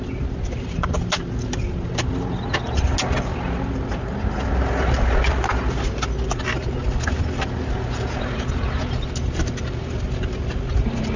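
Scattered sharp clicks and light clatter of a PC motherboard, its parts and power cables being handled and fitted on an open-frame GPU mining rig, over a low steady rumble. The loudest click comes about a second in.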